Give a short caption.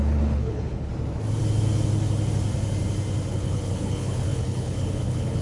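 Scania 124 360 truck's diesel engine heard from inside the cab, its pitch climbing and dropping several times as it is driven through the gears.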